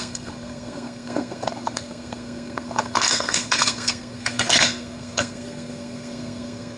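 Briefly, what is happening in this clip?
Hard plastic cassette and clear cassette case clicking and rattling as they are handled and the case is opened.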